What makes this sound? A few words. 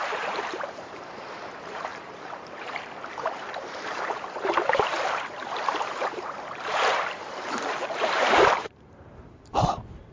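mouth sounds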